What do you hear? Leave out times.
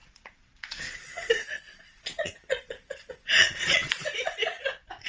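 A few sharp crinkles and clicks as a plastic cake wrapper is handled.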